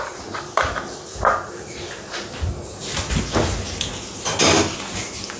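Small kitchen handling noises as instant coconut milk sachets are handled over the pan: a few light clicks and taps, then one louder, short rustle about four seconds in.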